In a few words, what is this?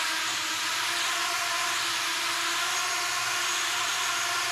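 quadcopter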